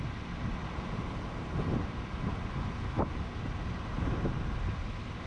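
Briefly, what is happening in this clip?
Wind rumbling and buffeting on a body-worn camera microphone.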